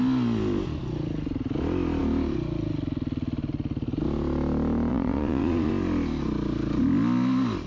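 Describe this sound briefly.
Enduro dirt bike engine revving hard under load on a sandy hill climb, its pitch rising and falling over and over as the throttle is worked.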